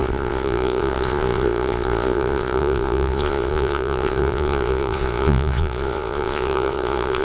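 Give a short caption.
Bicycle tyres rolling over rough, loose gravel, a steady crunching rattle with a constant hum underneath. Wind rumbles on the microphone in a few gusts late on.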